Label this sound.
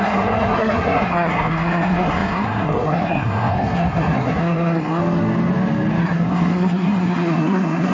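race car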